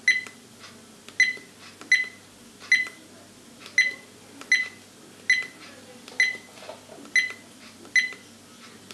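Dash cam's key-tone beeps: about eleven short, high beeps, roughly one a second, each confirming a button press as its settings menu is stepped through.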